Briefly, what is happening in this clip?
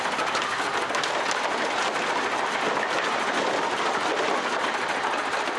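Heavy diesel engine of a rescue crane working hard close by, a loud steady run with a dense rapid clatter.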